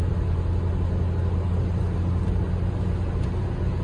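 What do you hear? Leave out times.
Ford SVT Focus's 2.0-litre four-cylinder engine and tyre noise heard from inside the cabin while cruising, a steady low drone.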